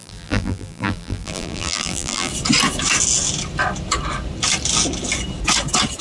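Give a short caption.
Cylinder-arm leather sewing machine stitching through a leather zipper tab.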